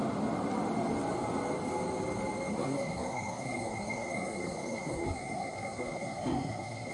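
Tobu N100 series Spacia X limited express moving slowly along the platform, with a steady high-pitched wheel squeal from the station's tight curve over the rumble of the cars. Two faint knocks come through, one midway and one near the end.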